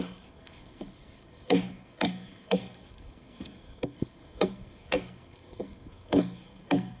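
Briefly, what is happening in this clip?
A heavily modified MOD survival knife chopping into a seasoned, dead-standing log that is getting hard.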